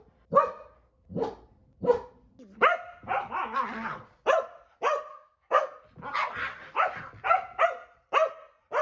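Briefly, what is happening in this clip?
A Keeshond barking over and over.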